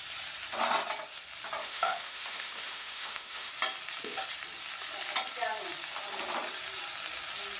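Yakisoba noodles sizzling in a hot nonstick frying pan while a spatula stirs and tosses them: a steady frying hiss with short scraping strokes of the spatula against the pan every second or so.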